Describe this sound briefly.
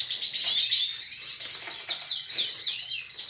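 Many caged canaries singing and chirping at once, a dense chorus of fast trills and warbles that never lets up.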